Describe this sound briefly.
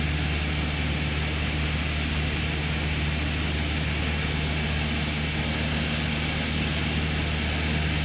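Piston engine and propeller of a single-engine light aircraft in flight, heard from inside the cabin: a steady, unchanging drone with a low hum and rushing air noise.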